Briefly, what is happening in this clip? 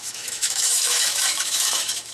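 Metal flying clamp being fitted onto two racket strings: light metallic clicks and clinks.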